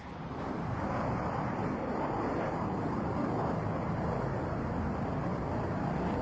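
Twin turbofan jets of a MiG-29M OVT thrust-vectoring fighter flying a display: loud rushing jet noise that swells over about the first second, then holds steady.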